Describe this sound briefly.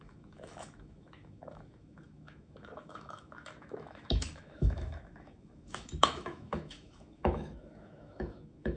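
Close-miked mukbang eating sounds.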